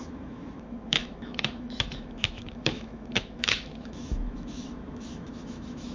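Plastic-handled nail-art brushes clicking and tapping as they are picked out of a holder and handled: a run of about nine short, sharp clicks in the first four seconds, then quieter.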